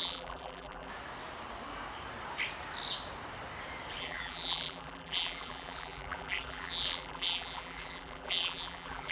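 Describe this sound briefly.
A songbird singing.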